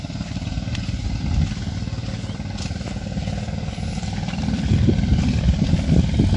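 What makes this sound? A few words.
truck engine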